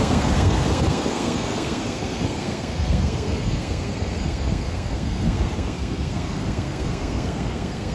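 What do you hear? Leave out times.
Heavy surf from a rough sea breaking on rocks and a seawall: a loud, steady roar of churning white water.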